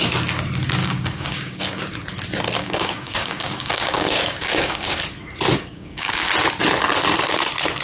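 Clear plastic bag holding a stack of stickers being handled, crinkling in irregular rustling bursts, with a brief pause a little past halfway.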